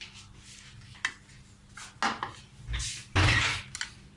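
Kitchen handling noise: a few sharp clinks and knocks of a plate and knife being moved about on a counter and a wooden cutting board, the loudest a heavier knock about three seconds in.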